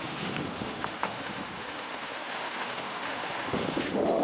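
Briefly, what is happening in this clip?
Bicycle riding along an asphalt road.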